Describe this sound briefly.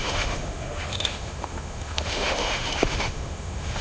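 Baitcasting reel cranked fast, reeling in a hooked bass: irregular whirring and clicking of the reel, with sleeve and handling rustle close to the microphone.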